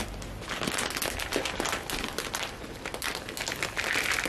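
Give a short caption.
Plastic bag of houseplant potting soil crinkling and crackling as loose soil is poured from it into a plant pot, in uneven bursts that thicken into a steady pour.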